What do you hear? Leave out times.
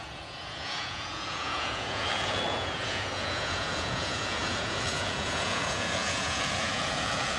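Boeing 727 jet, with its three Pratt & Whitney JT8D engines, coming in and growing steadily louder, high whining tones sliding down in pitch as it nears.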